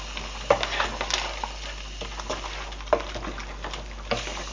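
Pot of pepper soup bubbling at a boil while a wooden spoon stirs through it. Irregular sharp knocks and splashes come as the spoon moves, the loudest about a second in.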